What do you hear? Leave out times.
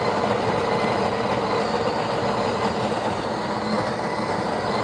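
A few clicks and knocks.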